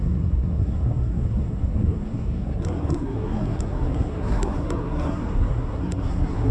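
Street ambience: a steady low rumble of city traffic, with a few faint, irregular light clicks from about two and a half seconds in.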